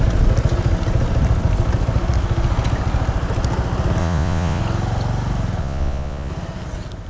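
Bajaj Avenger motorcycle's single-cylinder engine running steadily at low road speed, with a brief thump right at the start. The sound fades out over the last couple of seconds.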